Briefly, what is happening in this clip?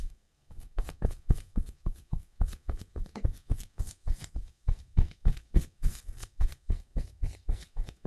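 Stiff plastic toilet-brush bristles scratching and tapping right at the microphone.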